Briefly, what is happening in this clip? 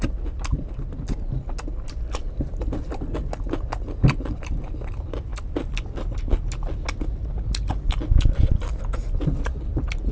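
Close-miked chewing of a handful of rice and fried fish: a dense run of wet, clicky mouth and lip sounds over a steady low hum.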